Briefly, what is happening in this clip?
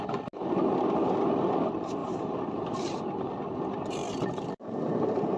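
Centrifugal concrete pipe-spinning machine running, the steel pipe mould turning on its drive wheels with a loud, steady mechanical running noise.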